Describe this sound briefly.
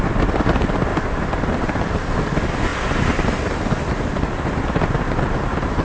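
Wind rushing over the microphone and road noise from a moving vehicle, steady throughout.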